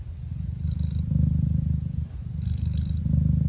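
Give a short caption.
Bengal cat purring steadily and close up.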